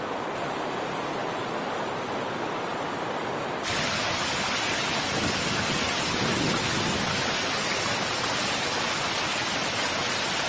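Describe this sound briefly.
Muddy flash-flood water rushing, a steady wash of noise.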